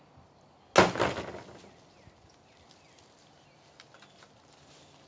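A big handmade chopper knife chops through a plastic water bottle and strikes the wooden board beneath: one sharp, loud chop about a second in that rattles away over about a second. Faint clicks and plastic crinkles follow as the split bottle is handled.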